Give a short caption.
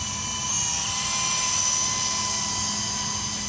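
Toy RC helicopter's electric motor whining and rotor whirring as it hovers and manoeuvres low, swelling and fading in loudness with the throttle.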